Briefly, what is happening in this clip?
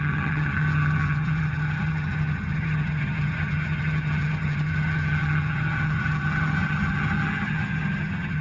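Motorcycle engine at track speed, heard close from the bike itself.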